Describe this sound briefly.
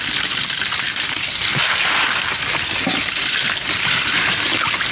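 Ice cubes clinking and liquid sloshing in a stainless steel bowl as avocado slices, ice and milk are stirred with a spoon: a dense run of small clicks and splashes.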